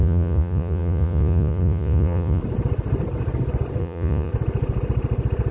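Motorcycle engine running steadily while being ridden along, heard from the rider's seat as a rapid, even train of exhaust pulses.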